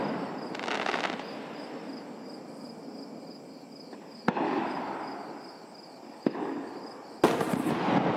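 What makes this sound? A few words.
fireworks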